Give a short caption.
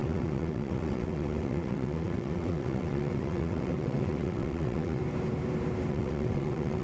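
Cabin noise of an Airbus airliner in cruise, heard inside the cabin beside the wing engine: a loud, steady rush of air and engine drone with one steady humming tone.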